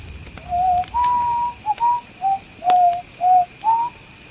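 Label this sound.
whistling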